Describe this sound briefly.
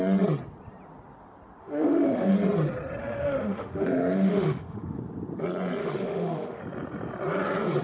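Male lion roaring.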